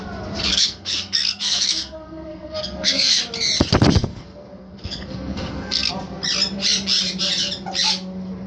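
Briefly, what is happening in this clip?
Young African grey parrots squawking in bunches of short, harsh, hissy calls.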